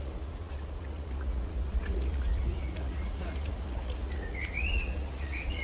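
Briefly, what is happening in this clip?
Outdoor ambience: a steady low wind rumble on the microphone.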